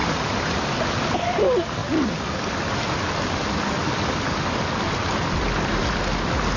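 Steady rushing of a shallow mountain creek and its stepped waterfall cascade.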